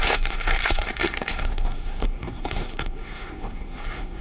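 Foil wrapper of a baseball card pack being torn open and crinkled by hand. It is loudest in the first second and a half, then fades to softer rustling.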